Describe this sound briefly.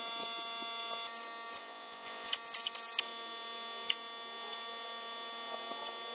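Plastic spreader scraping and tapping as body filler is worked onto a rusted metal panel.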